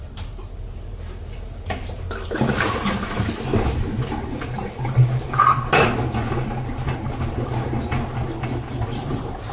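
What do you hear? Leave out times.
Water glugging and gurgling as a large plastic water can is turned upside down onto a dispenser stand and drains into it, air bubbling up through the can.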